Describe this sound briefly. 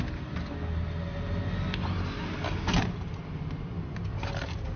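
Fuji Electric spiral-coil vending machine dispensing a bagged item: a steady low hum under a run of clicking and rattling, with two sharp knocks.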